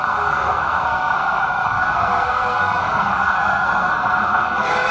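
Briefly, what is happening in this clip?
Siren-type novelty car horn wailing.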